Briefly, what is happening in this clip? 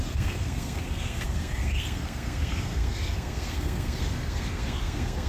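A songbird whistling nearby.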